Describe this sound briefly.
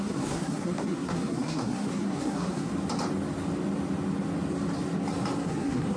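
Gas wok burners running with a steady low rumble while vegetables and noodles sizzle in two woks. Steel ladles scrape and clank against the woks as they are stir-fried.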